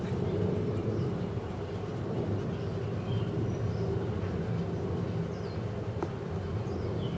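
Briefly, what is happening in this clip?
A steady low hum, with faint soft crunching as a lop-eared rabbit chews lettuce and spinach leaves.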